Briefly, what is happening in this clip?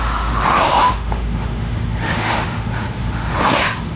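Traxxas UDR electric RC truck being driven hard on dirt.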